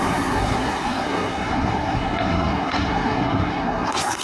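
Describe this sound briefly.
Steady low background rumble.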